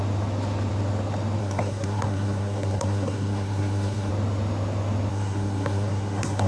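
Steady low electrical hum, with a few faint sharp clicks.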